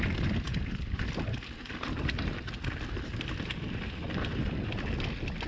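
Mountain bike rolling fast down a rocky, gravelly trail: wind buffeting the microphone over the rumble of the tyres, with many quick clicks and knocks as the bike rattles over the stones.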